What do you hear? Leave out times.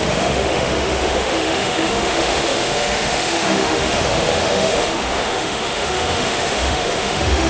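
Several motorcycle engines and a car engine running hard as they circle the vertical wooden wall of a well-of-death drum, giving a continuous loud engine drone.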